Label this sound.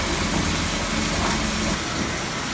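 background noise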